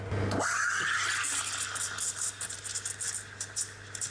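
Espresso machine steam wand frothing milk in a stainless steel pitcher. About half a second in comes a squeal rising in pitch, then a steady high whistle with rapid hissing ticks as air is drawn into the milk, over the machine's low steady hum.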